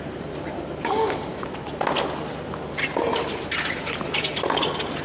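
Tennis ball struck by rackets in a doubles rally on a hard court: a serve, then about three more sharp hits, roughly a second apart.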